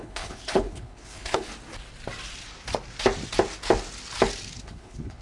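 Large kitchen knife chopping a head of raw cabbage into chunks on a cutting board: about a dozen crisp chops at an uneven pace, the blade crunching through the leaves and knocking on the board, stopping shortly before the end.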